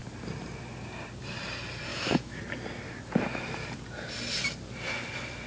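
Several short, breathy sniffs and wheezy breaths close to the microphone. Two short knocks come about two and three seconds in, the first the loudest sound.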